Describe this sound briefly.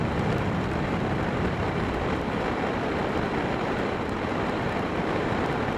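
A car driving through town, heard from inside the cabin: the engine runs steadily under a constant wash of tyre and road noise.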